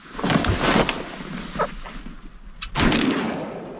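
A single shotgun shot about three seconds in, its report trailing off over the open marsh. It follows a couple of seconds of rustling and shuffling as the hunter moves among the reeds in the kayak.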